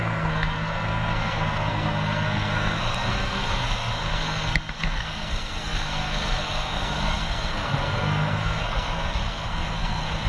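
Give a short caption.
Mini jet boat's engine running under way, its pitch stepping up and down with the throttle, over a steady rush of water and wind.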